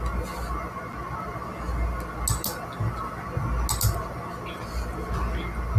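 Sharp clicks in two close pairs, about two and a half seconds in and again about four seconds in, over a faint low rumble in a quiet room.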